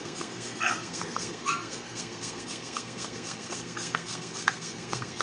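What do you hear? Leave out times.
Something is scraped back and forth across a flat metal hand grater in quick, even strokes.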